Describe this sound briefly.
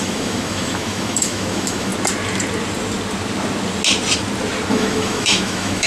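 Sharp metallic clinks on a steel plate as paneer cubes are moved about with a hand and spoon: about six separate clinks.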